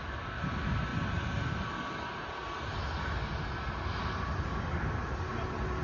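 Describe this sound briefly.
Jet airliner's engines running during departure: a steady rumble with a thin whine above it.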